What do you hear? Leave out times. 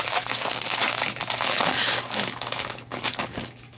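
Plastic trading-card pack wrapper crinkling as it is torn open.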